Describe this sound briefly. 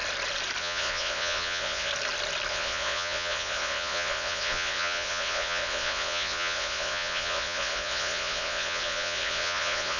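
Steady rain, heard as a continuous even hiss through a trail camera's small microphone.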